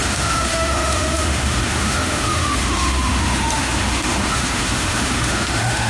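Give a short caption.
Heavy rain pouring onto pavement and streets, a steady hiss.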